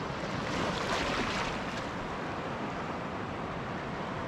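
Shallow surf washing in over sand around the feet, a steady rush of water with one louder surge about a second in.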